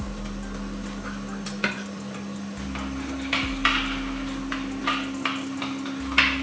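Light metallic clinks and taps of tools and parts being handled, about half a dozen at irregular intervals, over a steady low hum.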